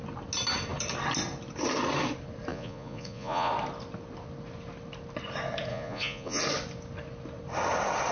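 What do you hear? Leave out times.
Instant ramyeon noodles being slurped from bowls of soup.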